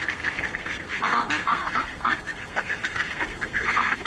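A flock of mallard ducks quacking in short calls, again and again.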